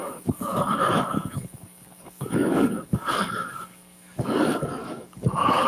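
Chalk scratching on a blackboard in three bursts of strokes, each about a second long, with sharp taps of the chalk against the board between and within them.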